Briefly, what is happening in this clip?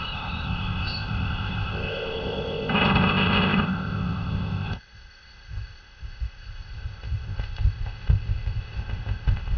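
A forklift truck's engine running at a C-130 Hercules's cargo ramp.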